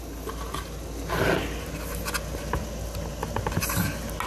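Light kitchen handling noises: scattered small clicks and a brief rustle about one and a half seconds in, with a sharper click near the end.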